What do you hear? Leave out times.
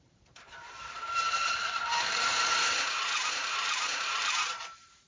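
Socket ratchet wrench clicking as it works the fork yoke's pinch bolt.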